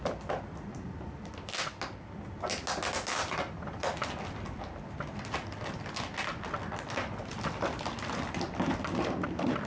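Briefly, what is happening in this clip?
Clear plastic bag crinkling and rustling in irregular bursts as hands peel it off a laptop, with scattered sharp clicks and light knocks from handling.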